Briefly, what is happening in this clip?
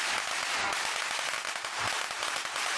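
A long string of firecrackers going off, a dense, unbroken rattle of rapid bangs.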